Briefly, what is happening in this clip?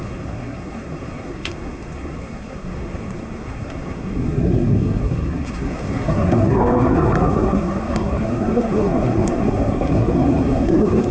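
Steady rain with rolling thunder.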